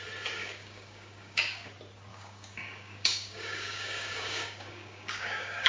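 Close-up eating sounds: chewing and mouth noises with a few sharp breaths and sniffs from people eating a very peppery stew by hand, over a steady low hum.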